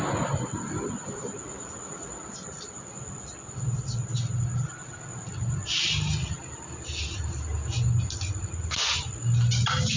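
A steady high-pitched, insect-like whine runs throughout. Over it come a few sharp knocks and scrapes as a puppy plays with a cable and ball on a stone floor: one about two-thirds in, a louder one near the end, then a short cluster.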